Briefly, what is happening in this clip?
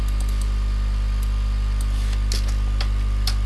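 About a dozen sharp, irregularly spaced computer keyboard and mouse clicks over a steady low electrical hum.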